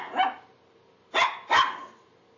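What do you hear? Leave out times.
A Chihuahua barking at its own reflection in a mirror: about twenty short barks, mostly in quick pairs.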